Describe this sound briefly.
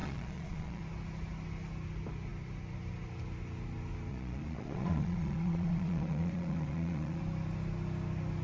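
Straight-piped, catless 6.4-litre 392 HEMI V8 of a Dodge Charger Scat Pack, heard from the driver's seat with all four windows down. The engine runs under light throttle and its note rises and falls as the driver gets on and off the gas.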